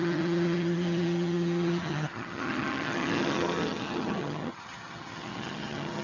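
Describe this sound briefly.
Rally cars driven flat out past the listener one after another: engines revving high and climbing in pitch through the gears, with tyre and gravel noise.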